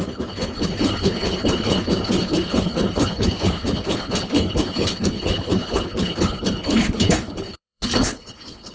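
1915 Stover 6 HP single-cylinder stationary engine running, with a rapid, steady clicking from its Fairbanks Morse magneto conversion. The sound cuts off abruptly about seven and a half seconds in and gives way to a quieter stretch.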